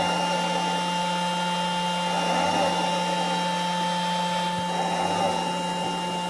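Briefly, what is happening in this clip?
Tabletop laser fog projector running: a steady hum from its beam-scanner motor and fogger.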